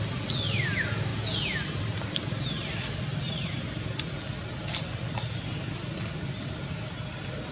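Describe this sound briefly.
A steady low outdoor rumble.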